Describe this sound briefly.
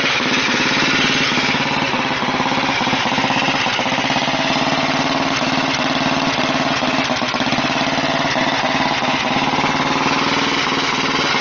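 Junak motorcycle's single-cylinder four-stroke engine idling steadily.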